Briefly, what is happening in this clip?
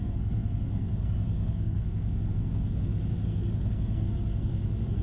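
A large engine running steadily at a low, even pitch.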